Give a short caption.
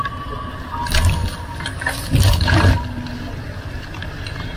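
Bicycle clicking and rattling as it is ridden: irregular clusters of sharp clicks and knocks over a steady low rumble.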